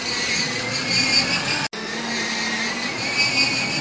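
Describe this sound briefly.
Battery-powered ride-on toy motorcycle's electric motor and plastic gearbox whining steadily as it drives, the pitch wavering slightly with speed.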